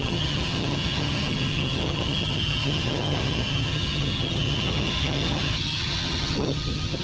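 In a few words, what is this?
power sander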